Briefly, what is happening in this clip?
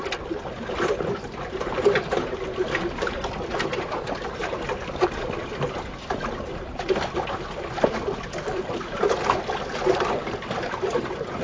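Small waves lapping and sloshing against a wooden boat pier, a continuous irregular patter of small splashes and plunks.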